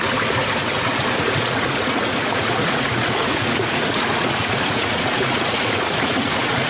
Berkeley - Strawberry creek
Strawberry creek just above the University of California in Berkeley campus
California, United States of America, 25 March, 04:14